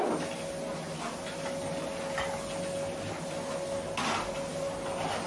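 Kitchen clatter of cookware being handled on a stove: a few light knocks and one sharp knock about three and a half seconds in, over a steady faint tone.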